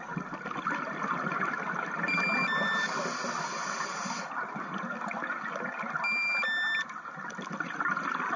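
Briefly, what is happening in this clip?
Scuba breathing underwater.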